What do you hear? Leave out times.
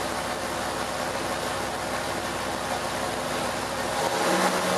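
Freshly rebuilt Ford Motorsport 460 cubic-inch big-block V8 running on an engine dyno at a steady speed.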